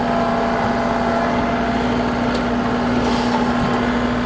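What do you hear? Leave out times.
John Deere 2038R compact tractor's three-cylinder diesel running steadily under load while its front-end loader works a large stump; higher whining tones come and go as the bucket lifts and tips, with a few short knocks of roots and dirt.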